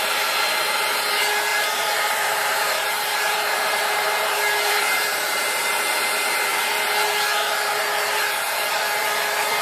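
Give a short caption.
Handheld heat gun running steadily, a blowing hiss with a motor whine, aimed over wet epoxy resin to push the white pigment into frothy wave lacing.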